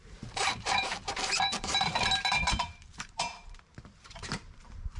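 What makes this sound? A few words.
spare tire winch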